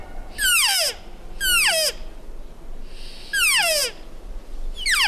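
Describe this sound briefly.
Elk calling: a bull elk's bugle ending in a quick run of grunting chuckles.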